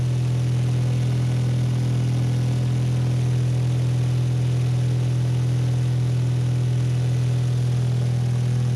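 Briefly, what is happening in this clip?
Engine of the 520-SC Snow Chucker running at a steady idle, heard from inside its cab.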